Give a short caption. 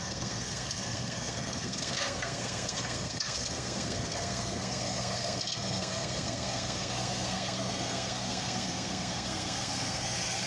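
Ferguson TEF20's four-cylinder diesel engine running steadily while the tractor pulls a drum tedder through straw.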